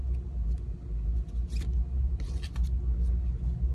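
Photocards sliding against one another as a stack is flipped through by hand: a few short, soft scraping slides near the middle, over a low steady rumble.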